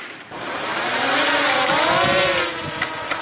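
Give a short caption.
Electric motor and propeller of a homemade RC ground-effect plane whining, the pitch wavering up and down with the throttle.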